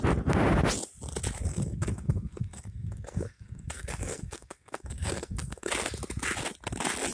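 Footsteps crunching in snow, in an irregular run of short crackly steps, with a louder rush of noise in the first second.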